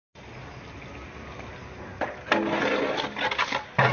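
Large ladle stirring sliced tomatoes and herb-onion masala in a big biryani pot: wet, sloshing scrapes against the pot, in one long bout about two seconds in and another near the end.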